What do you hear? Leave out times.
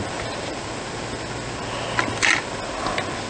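Sharp clicks as hands handle small craft magnets and folded black cardstock on a table.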